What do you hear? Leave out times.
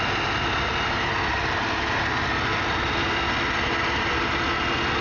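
Tractor engine running steadily.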